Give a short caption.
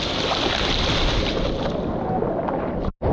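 Ocean surf and churning water heard on a GoPro's microphone at water level.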